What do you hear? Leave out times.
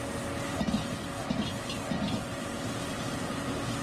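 Metal wok spatula scraping and clattering against a wok while stir-frying fried rice, in quick irregular strokes over a steady background noise.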